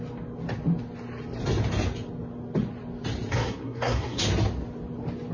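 Microwave oven running with a steady low hum, under a few scattered knocks and rustles of kitchen handling; the sharpest knock comes near the end.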